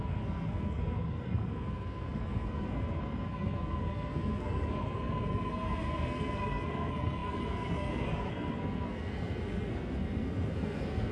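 SBB intercity train's passenger coaches rolling past along the platform: a steady wheel-on-rail rumble, with a thin high whine that fades out about nine seconds in.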